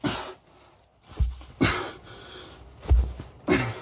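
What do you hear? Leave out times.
A man breathing hard through a bodyweight ab exercise.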